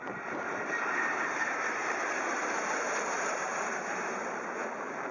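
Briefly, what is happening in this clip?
Airbus A330-300's Rolls-Royce Trent 700 turbofans at takeoff thrust as the jet climbs out and passes overhead.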